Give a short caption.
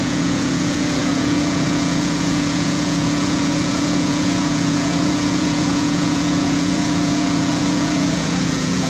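A small engine of site machinery running steadily at a constant pitch.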